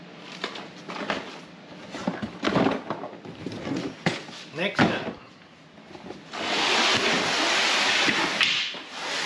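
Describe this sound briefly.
Cardboard boxes and their contents being rummaged and shifted by hand: scattered knocks, thuds and rustles.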